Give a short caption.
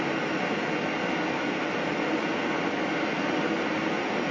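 A CNC wood router running and routing a board: a steady, unbroken machine drone with a thin high whine held throughout.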